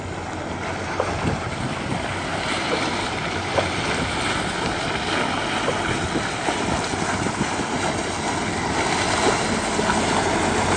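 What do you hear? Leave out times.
Pirelli PZero 1400 Sport rigid inflatable boat's engines running at low speed as it passes close by, with water washing from its wake.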